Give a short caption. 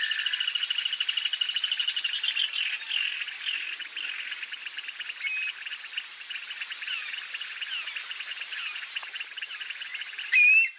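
A marsh frog chorus: many frogs calling together in a dense, steady, fast-pulsing chatter.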